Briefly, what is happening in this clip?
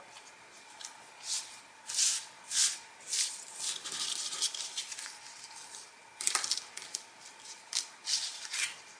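Cut paper circles being slid, picked up and set down by hand on a flat surface: a string of faint, short papery rustles and taps.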